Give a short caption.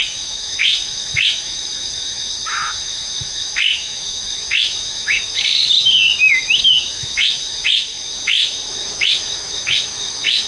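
Hwamei (wambi) calling: a long series of sharp whistled notes that sweep downward, broken several times by short warbling phrases. A steady high insect drone runs underneath.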